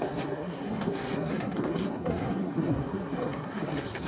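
A train rolling along, heard from aboard: a steady rumble and rush of wheels on the rails, with sharp clicks now and then.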